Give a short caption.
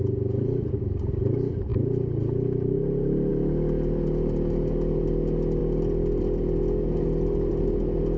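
Polaris RZR XP 1000 UTV engine running while driving, mostly at a steady pitch.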